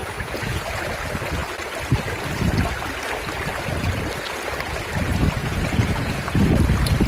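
Water rushing steadily through a breach in a beaver dam, with low wind buffeting on the microphone swelling near the end.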